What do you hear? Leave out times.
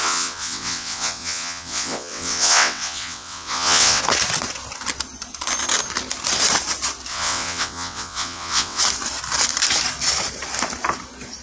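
Paper rustling and crinkling in irregular short bursts as pieces of origami paper are handled.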